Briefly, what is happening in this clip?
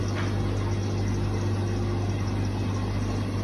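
Steady bubbling of an aquarium's air-driven sponge filter, with the continuous low hum of its air pump.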